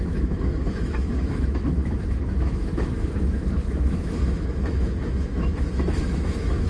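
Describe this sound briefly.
Diesel freight locomotives rolling along the track, heard from inside a car keeping pace beside them: a steady low rumble of engines and wheels mixed with the car's own road noise.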